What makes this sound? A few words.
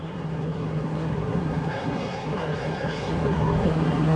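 tractor engine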